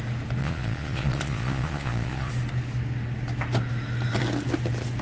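Steady low background hum, with a few faint scrapes and clicks as a cardboard box is cut open with an eyebrow razor.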